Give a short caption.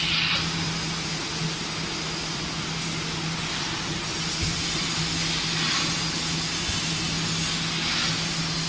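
Automatic cup packing machines and their conveyor running: a steady machine hum with a constant low drone.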